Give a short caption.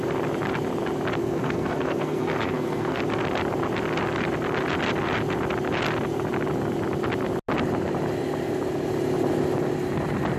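ATV engine running steadily while riding, with wind buffeting the microphone. The sound cuts out for an instant late on.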